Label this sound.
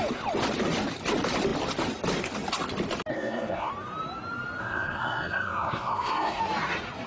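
siren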